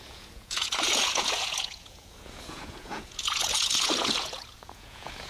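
Water splashing and sloshing in two bursts, about half a second in and again about three seconds in.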